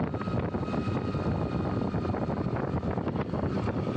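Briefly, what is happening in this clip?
Motorcycle engine idling.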